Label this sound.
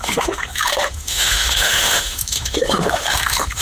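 pouring water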